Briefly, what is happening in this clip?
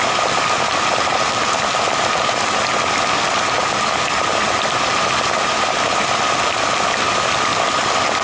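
Water boiling steadily over a burning gas flame, an even, unbroken bubbling with fine ticks all through.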